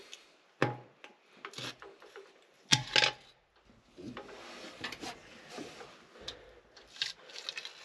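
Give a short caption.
Metal parts and tools being handled on a Case 1070 Power Shift transmission housing while a cover plate is worked off: irregular scraping and rubbing with scattered clinks and knocks.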